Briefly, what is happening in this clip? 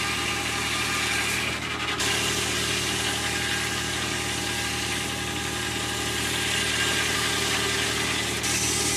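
Diesel power unit running steadily, driving the 52-inch circular saw of a 1981 Lane sawmill as it cuts larch boards, the blade's hiss through the wood over the engine's steady drone.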